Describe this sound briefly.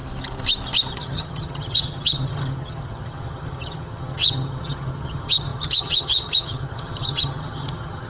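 Small feeder birds, house finches among them, chirping in fast bursts of quick high chirps.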